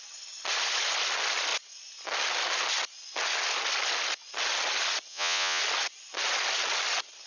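Angle grinder with a cutting disc cutting into a rendered masonry wall: a loud, harsh grinding hiss that comes in repeated passes of about a second each, dropping quieter between them, about seven times.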